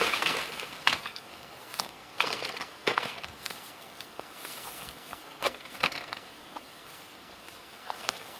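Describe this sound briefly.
Rustling through grass and undergrowth with a few short knocks and clunks as a chainsaw and gear are handled at a metal garden cart; the chainsaw is not running.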